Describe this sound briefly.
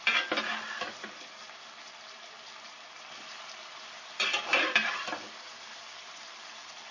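Cauliflower florets being stirred into a frying spice masala in a pan: a steady sizzle.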